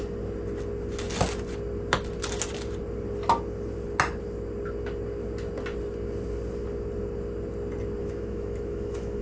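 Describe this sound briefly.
Scattered clinks and knocks of a measuring cup against a glass canning jar as brown sugar is added a quarter cup at a time, over a steady low hum.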